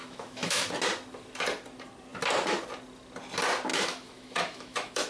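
Hand opener tool punching and prying its way through the thin metal lid of a sealed ammunition spam can: a run of sharp metallic clicks and clanks, often in pairs, about one or two a second.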